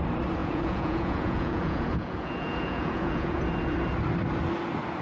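Train running on an electrified main line: a steady low rumble with a hum, a sharp click about two seconds in, and a faint high steady tone for a second or two in the middle.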